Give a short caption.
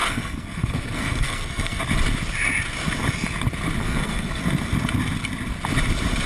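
Wind buffeting an action camera's microphone during a downhill ski run, a fluttering low rumble, over the steady hiss of skis sliding on packed snow.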